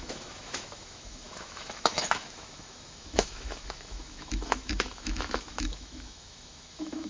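Footsteps and crunching debris: sharp crackles and clicks, then a run of heavy thumps as a person climbs into the gutted body of an abandoned PCC streetcar and walks on its floor.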